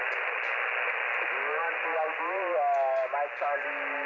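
Kenwood HF transceiver's speaker on the 40-metre band (7.095 MHz): a steady hiss of band noise, then about one and a half seconds in a thin, narrow-band voice comes through over the noise. It is a distant station's skip signal on the net.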